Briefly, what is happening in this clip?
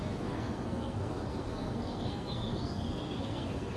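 Small birds chirping in short clusters of high twitters, repeated on and off, over a steady low background rumble.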